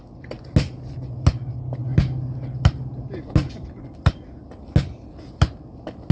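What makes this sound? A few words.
exercise ball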